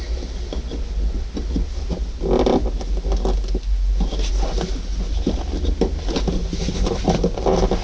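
Hands working the plastic fuel-line connectors and rubber hoses on a van's fuel-tank sender unit: small irregular clicks, taps and rustles, with a cluster about two and a half seconds in and another near the end. A steady low hum runs underneath.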